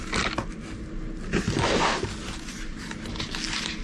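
Small clear plastic storage jars in a diamond-painting case being handled: a few light plastic clicks, then a longer crinkly rustle about two seconds in.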